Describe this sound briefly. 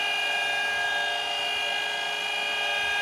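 Surface grinder running with a steady whine as its wheel lightly grinds the hardened 60-degree point of a Royal lathe live center, turned slowly by hand in a spin jig.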